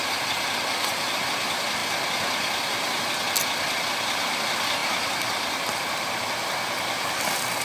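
Steady outdoor background hiss with no distinct events, and one faint click about three and a half seconds in.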